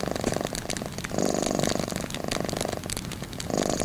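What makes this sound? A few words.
cat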